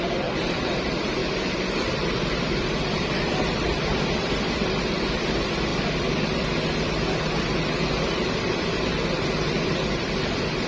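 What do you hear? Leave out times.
Steady hum of big coach buses idling with their air-conditioning running.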